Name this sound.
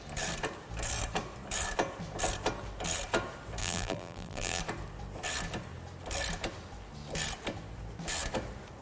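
ratchet wrench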